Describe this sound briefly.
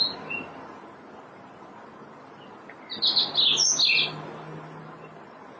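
European robin singing: two short phrases of high, thin, rapidly changing notes.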